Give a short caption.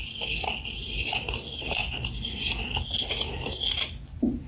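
Hand deburring tool's blade scraping silver off the inner lip of a Morgan silver dollar coin ring.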